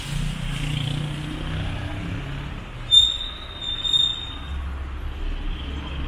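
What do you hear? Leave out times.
City street traffic: cars and motorbikes passing steadily.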